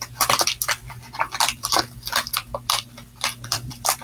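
Crumpled newspaper ball crinkling and crunching as thick masking tape is wrapped and pressed onto it, in quick irregular crackles.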